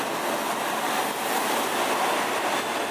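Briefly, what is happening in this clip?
Steady din of city street traffic, engines and tyres.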